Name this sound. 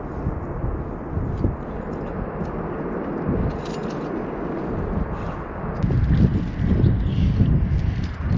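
wind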